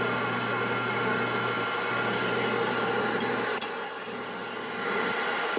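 Static hissing from a Galaxy CB radio's speaker between transmissions: a steady rushing noise with faint whistling tones in it and a few clicks about halfway through. It cuts off abruptly near the end.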